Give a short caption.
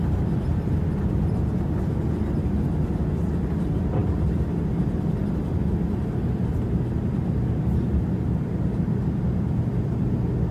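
Steady low rumble inside the cabin of a Boeing 787-9 airliner around takeoff.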